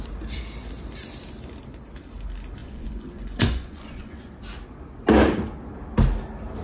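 Three sharp clicks from hands working at the base of a tabletop 16-cylinder swashplate model Stirling engine. The second, about a second and a half after the first, is much the loudest and rings briefly. A smaller click follows about a second later.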